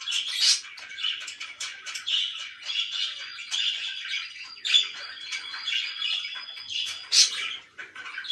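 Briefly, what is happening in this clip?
Pet budgerigars chattering and warbling continuously.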